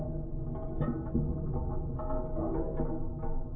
Aglona, Latvia, cinetic sculpture
Geophone recording of wind/cinetic sculpture on Christ King Hill